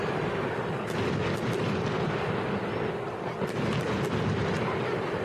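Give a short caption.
Aerial firework shells bursting in a public display: a dozen or so sharp bangs, sometimes two or three close together, over a continuous low rumble.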